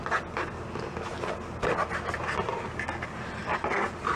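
Cardboard subscription box being opened and its contents handled by hand: scraping and rustling, with a few sharp taps, the sharpest about two seconds in.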